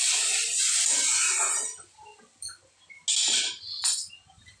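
A spatula stirring thin curry gravy in an aluminium kadai, a swishing scrape that stops about two seconds in, followed by a couple of sharp clinks against the pan about three and four seconds in.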